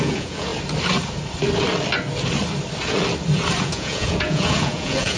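A metal ladle stirring chopped onions and tomatoes in a large aluminium cooking pot, scraping against the pot in repeated strokes about twice a second.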